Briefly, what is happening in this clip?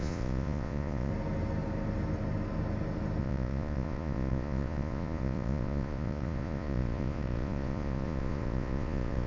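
Inside a 2011 New Flyer DE60LFR diesel-electric hybrid articulated bus standing still: a steady hum from the idling drivetrain with several steady whining tones.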